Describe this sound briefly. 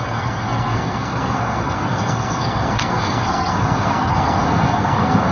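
Outdoor background ambience.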